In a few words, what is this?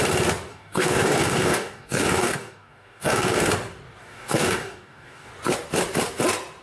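impact wrench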